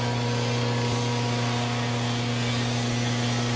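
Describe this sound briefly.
S. Howe 74 grinder-granulator running steadily with a strong low electric-motor hum and a whirring hiss over it.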